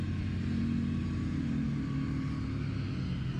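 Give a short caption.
Pickup truck engines running and revving under load.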